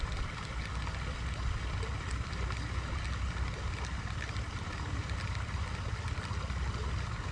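Steady low rumble of wind on the microphone over the even rush of flowing canal water.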